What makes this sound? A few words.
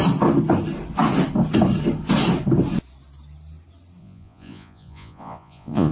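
hand plane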